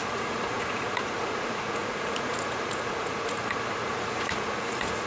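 Steady room background noise, a constant hiss with a faint hum, broken by five short sharp clicks at uneven intervals, the loudest about four and a half seconds in.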